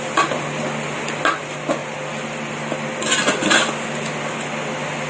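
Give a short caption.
Metal spoon scraping and clinking against a metal pot as chicken curry is stirred and mixed.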